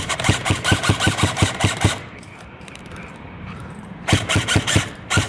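Airsoft replica firing rapid strings of shots: a run of about fifteen, roughly eight a second, then two shorter strings of about five shots each near the end.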